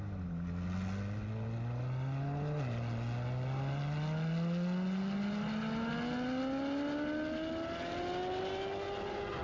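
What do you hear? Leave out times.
C8 Corvette Z06's 5.5-litre flat-plane-crank V8 with an aftermarket exhaust, accelerating hard through the gears.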